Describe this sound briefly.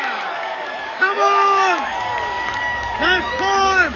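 Stadium crowd of rugby league fans: several long shouted calls from fans close by.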